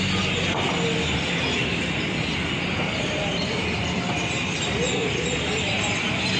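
Many birds chirping at once in a dense, continuous evening chorus, with one short click about half a second in.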